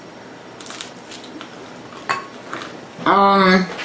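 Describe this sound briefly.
Eating sounds: a few light clicks and clinks of a spoon against a ceramic bowl while crusty bread is chewed.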